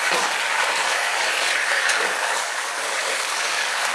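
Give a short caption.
Chicken pieces sizzling in their own juices in a pot, stirred with a silicone spatula, with a few soft knocks as the pieces are turned.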